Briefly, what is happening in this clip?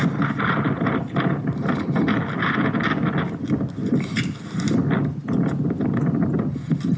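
Police body-camera audio: steady rumbling and rustling from clothing brushing the microphone and freeway traffic, with scraping and clatter of handling at the open door of a police car.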